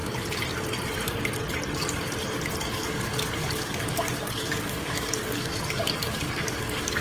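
Water running steadily through a blue bowl gold concentrator, swirling in the bowl and spilling through its centre outlet as it washes black sand away from fine gold. A faint steady hum sits under the water sound.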